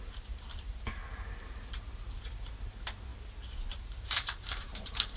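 Plastic packaging being handled and opened: a few faint crinkles and clicks, then a quick run of sharp crackles in the last two seconds.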